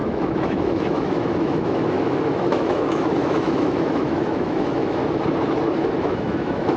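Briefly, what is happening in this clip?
Vintage Kotoden electric railcar running at speed, heard from inside the cab: a steady rumble of wheels on rails with clickety-clack over the track.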